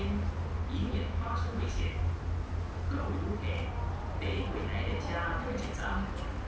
Zuoying Station - Waiting
in the Station platforms, Station broadcast messages, Train traveling through, Rode NT4+Zoom H4n
高雄市 (Kaohsiung City), 中華民國, 3 March 2012